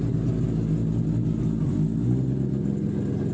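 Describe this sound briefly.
Kawasaki ZX-10R's inline-four engine idling steadily, its throttle body freshly cleaned.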